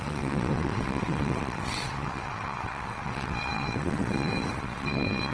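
Mercedes Sprinter police van's reversing alarm beeping, starting a little over halfway in and repeating about once every 0.7 seconds, over a steady low rumble of the van manoeuvring close by.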